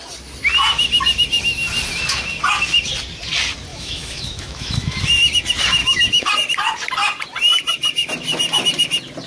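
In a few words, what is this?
animal call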